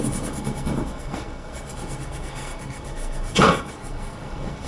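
Colouring pencil scratching faintly on paper, with one brief knock about three and a half seconds in.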